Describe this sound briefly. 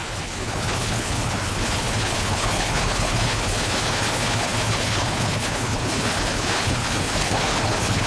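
Wind buffeting the microphone on a moving car ferry's open deck, over rushing water from the hull and wake and a low steady drone of the ship's engines.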